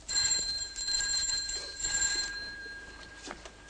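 An electric telephone bell ringing: one continuous trembling ring of about two seconds starting just after the start, then dying away.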